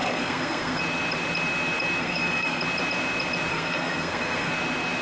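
Programmable pattern tacker's X-Y feed jogging under arrow-key control: a steady high whine with small ticks that come faster toward the end, over a faint low hum.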